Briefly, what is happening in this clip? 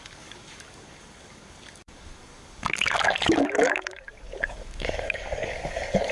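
Pool water heard through an action camera.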